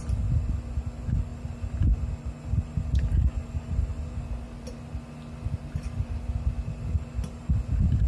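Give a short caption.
Metal fork clicking and scraping against a glass plate, a dozen separate clinks spread out, with chewing and mouth sounds in between.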